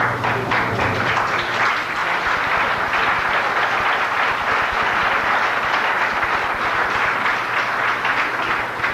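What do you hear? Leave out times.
Audience applauding.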